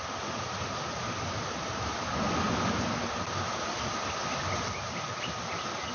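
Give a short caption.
Steady rain falling, a dense even hiss with scattered small drop ticks and a thin steady high tone running under it.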